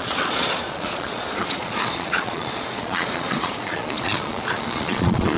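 A puppy and an older dog play-fighting, with many short, high-pitched dog noises scattered through and a louder, lower burst of sound about five seconds in.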